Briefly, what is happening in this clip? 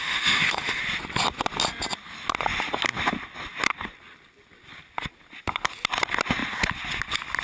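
Rubbing, scraping and irregular knocks on a GoPro worn by a dog as the dog moves.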